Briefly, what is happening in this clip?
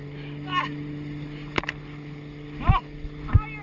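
A towing motorboat's engine drones steadily ahead.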